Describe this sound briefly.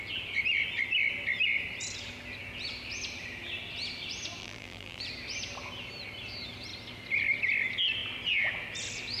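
Birds chirping and twittering in quick bursts of high calls.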